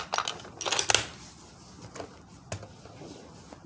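Clicks and metallic clatter of a Ruger American .308 bolt-action rifle being loaded: a cartridge single-fed into the action and the bolt worked, with the busiest clatter in the first second and a few lighter clicks after.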